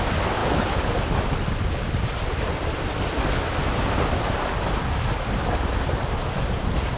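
Wind buffeting the microphone in a steady low rumble, over small sea waves washing and splashing against jetty rocks.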